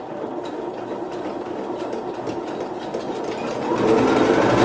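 Domestic electric sewing machine stitching a seam in tulle, running steadily and growing louder about four seconds in.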